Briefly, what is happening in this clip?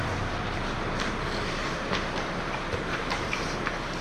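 Ice hockey rink sounds: skate blades scraping the ice, with sharp clacks of sticks and puck.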